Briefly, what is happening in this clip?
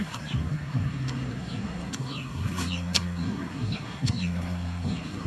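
Chickens in the background.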